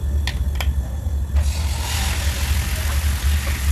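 Beaten egg with chopped vegetables poured into hot oil in a nonstick pan starts sizzling about one and a half seconds in and keeps sizzling. Under it runs a steady low hum, and two light clicks come just before the sizzle.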